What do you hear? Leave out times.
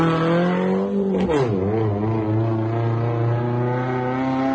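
Rally car's engine revving hard as it approaches and passes at speed.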